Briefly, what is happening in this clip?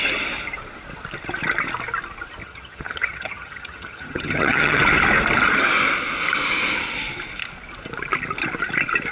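Scuba regulator exhaust bubbles from a diver's breathing, heard underwater.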